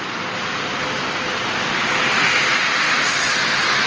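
Roller-type veneer dryer running: a steady hiss of air and machine noise with a faint steady hum under it, growing a little louder about two seconds in. A short, higher hiss cuts in about three seconds in.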